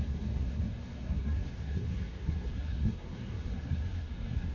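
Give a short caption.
Loaded freight wagons of a coal train rolling past on the rails: a steady low rumble with scattered irregular knocks from the wheels and running gear.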